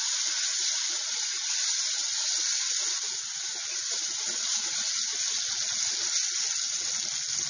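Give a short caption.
Boiled green peas and curry leaves sizzling steadily in hot oil in a stainless steel kadhai.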